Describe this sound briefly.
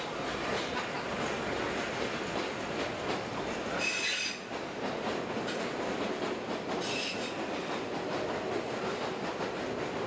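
1992 Morrison-Knudsen 3200-series CTA rapid-transit car pulling out and running past the platform, a steady loud rumble of wheels on rail.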